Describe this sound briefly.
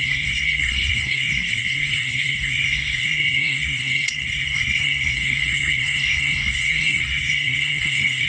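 Steady chorus of crickets or similar field insects: a continuous shrill trill in two high pitches, over a low rumble.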